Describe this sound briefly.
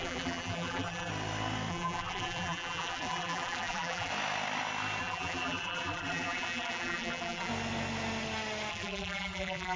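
Align T-REX 800 radio-controlled helicopter flying: the whine and blade noise of its main and tail rotors rise and fall in pitch as it maneuvers.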